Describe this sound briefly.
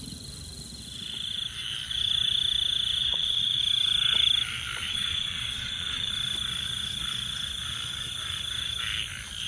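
Night chorus of insects and frogs: a steady high-pitched insect trilling.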